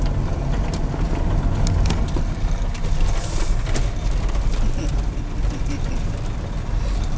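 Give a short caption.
Cabin noise of a Renault Trafic van driving slowly on a rough, patchy road.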